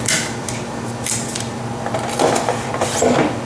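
Adhesive tape being pulled off the roll, torn and pressed down onto glass: a handful of short, sharp rips and taps spread over a few seconds.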